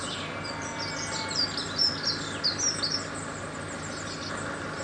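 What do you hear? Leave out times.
Small garden birds chirping and singing in repeated short bouts, faint over a steady background hiss.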